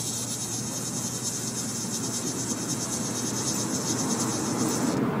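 Cicada giving a harsh, rapidly pulsing high buzz while a dog paws at it, the distress buzz of a caught cicada; it cuts off suddenly about four and a half seconds in.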